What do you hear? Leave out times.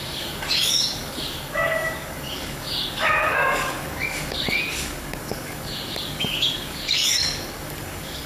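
Young canaries chirping in a cage: many short, high chirps and calls at an irregular pace, with a few longer, louder calls among them.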